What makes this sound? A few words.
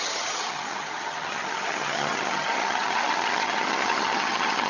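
vehicle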